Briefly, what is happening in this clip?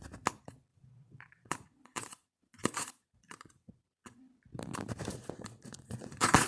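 Irregular sharp crackles and snaps of a 30-volt arc where a metal clip touches a carbon rod taken from a pencil, with softer rustling between them.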